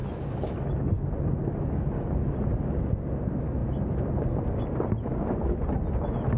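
A 4x4 driving a rough dirt road, heard through a camera microphone mounted outside the vehicle: steady wind rush on the microphone over tyre and road noise, with scattered short knocks from the bumpy track.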